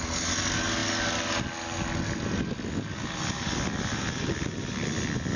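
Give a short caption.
Paramotor engine and propeller running at high power, a loud steady drone, during a running takeoff.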